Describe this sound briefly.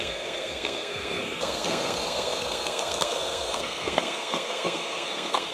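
Electric hand mixer running, its beaters whipping heavy cream and sugar into stiff whipped cream in a glass bowl.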